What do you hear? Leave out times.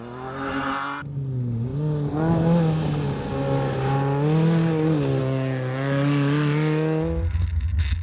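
Rally car engine on a gravel stage, growing louder as it approaches, its pitch rising and falling through gear changes.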